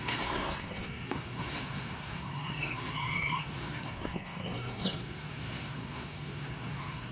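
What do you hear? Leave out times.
Young long-tailed macaque crying.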